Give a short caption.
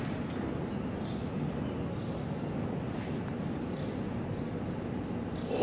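Steady outdoor street ambience with a low, even hum and short high chirps now and then.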